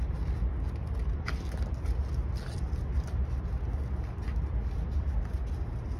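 Steady low background hum with a few faint scattered clicks and rustles, like paper being handled.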